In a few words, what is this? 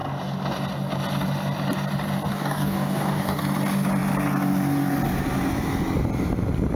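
outboard motor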